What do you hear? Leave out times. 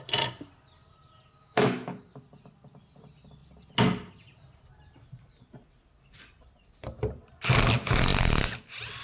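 A few sharp metal knocks.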